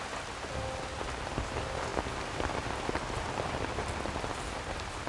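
Heavy rain falling steadily on a street.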